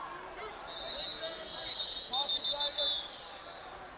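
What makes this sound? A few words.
whistle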